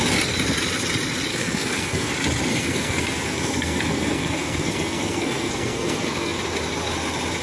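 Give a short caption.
DC-93 rice combine harvester's diesel engine running steadily as it drives into the field and cuts.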